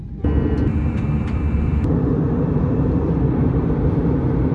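Jet airliner engines heard from inside the cabin: a loud, steady roar, with a high whine over it for the first couple of seconds.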